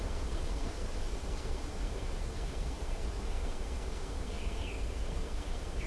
Sasino summer house - morning porch ambience
calm, sunny morning porch ambience in the summer house. (roland r-07)
pomorskie, RP, 11 June 2019